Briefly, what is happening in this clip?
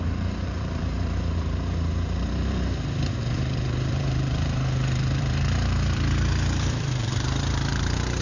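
Two ATV engines working through a deep, flooded mud hole, the engine note rising and falling with the throttle.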